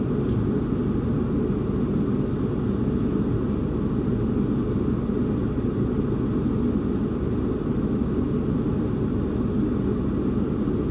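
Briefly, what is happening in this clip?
Steady low rumble of strong wind buffeting a parked car, heard from inside the cabin.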